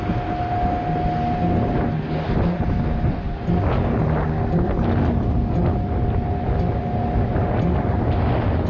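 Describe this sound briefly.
Outboard motor running steadily, pushing an aluminium boat along at speed, with a steady whine over the engine, water rushing past the hull and wind buffeting the microphone.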